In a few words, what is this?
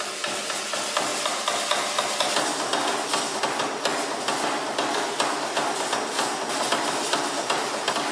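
ankle rattles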